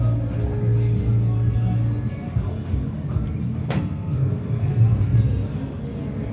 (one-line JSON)
{"title": "Marina Göcek, Turkey - 918a multiple parties in marina", "date": "2022-09-23 00:15:00", "description": "Recording of multiple parties in the marina after midnight.\nAB stereo recording (17cm) made with Sennheiser MKH 8020 on Sound Devices MixPre-6 II.", "latitude": "36.75", "longitude": "28.94", "timezone": "Europe/Istanbul"}